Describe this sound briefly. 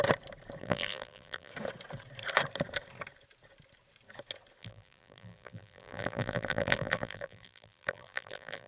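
Underwater sound of a spearfishing dive: water sloshing and scattered knocks.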